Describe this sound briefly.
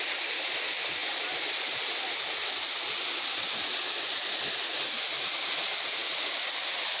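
Water from an overflowing lake tank pouring over a stone weir and splashing onto the rocks below: a steady, unbroken rush.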